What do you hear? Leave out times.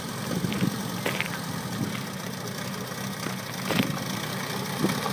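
1971 Mercedes-Benz W115 220's four-cylinder engine running at low revs as the car rolls slowly, with irregular crunching clicks from the tyres on gravel.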